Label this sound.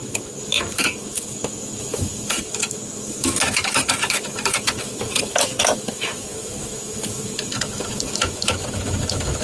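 handling clicks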